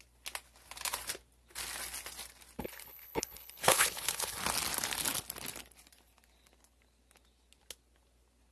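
Plastic food bags crinkling and rustling as they are handled, in irregular bursts, the loudest stretch from about three and a half to five and a half seconds in, then a few faint clicks.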